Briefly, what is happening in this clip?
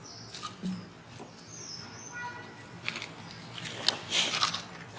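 Macaques scampering and scuffling over sandy ground littered with dry leaves.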